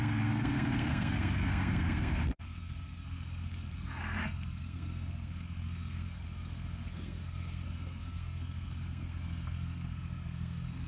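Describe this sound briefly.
Farm tractor running steadily close by while pulling a round baler across a hay field.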